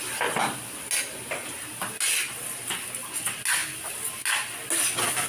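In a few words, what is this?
spatula and wok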